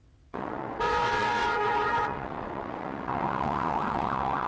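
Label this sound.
siren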